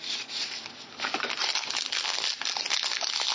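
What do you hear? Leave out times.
Foil wrapper of a trading-card pack being torn open and crinkled by hand.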